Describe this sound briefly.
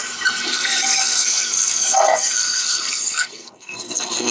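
Bandsaw blade resawing a tall hardwood board fed at a steady pace, a steady cutting sound with a few short knocks.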